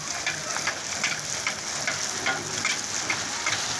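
Phuchka puri shells deep-frying in hot oil in a large iron wok, sizzling steadily with frequent sharp crackles, while a perforated iron ladle stirs and turns them.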